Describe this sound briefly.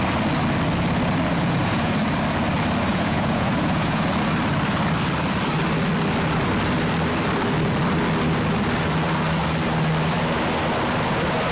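UH-60 Black Hawk helicopter running close by: loud, steady aircraft noise with low steady tones and a faint high whine.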